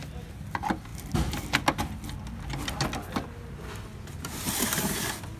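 Several sharp clicks and knocks in the first half, then a short rustling hiss about four and a half seconds in, over a low steady hum.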